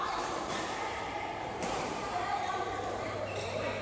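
Badminton rackets striking a shuttlecock during a rally: three sharp hits, about half a second in, shortly after, and just before the two-second mark. Players' voices ring in a large, echoing hall, with a steady low hum underneath.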